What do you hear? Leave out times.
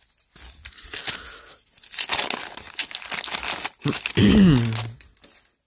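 Paper wrapper of a hockey card pack being torn open and crinkled by hand.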